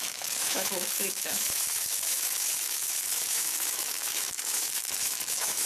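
Thin clear plastic packaging bag crinkling continuously as it is handled, a crackly rustle dotted with small clicks.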